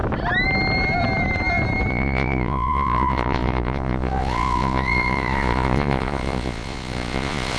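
Rushing wind on the microphone of a water coaster boat, with riders' long yells rising over it: one held yell about half a second in lasting around two seconds, then shorter ones. In the second half, water hisses and sprays as the boat runs into its splashdown.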